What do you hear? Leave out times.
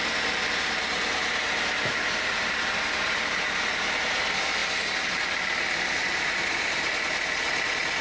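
Band sawmill running and cutting through a teak log: a steady machine noise with an even high whine from the blade in the wood.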